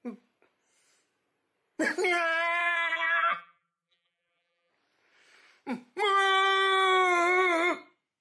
Old man scream
oldman, old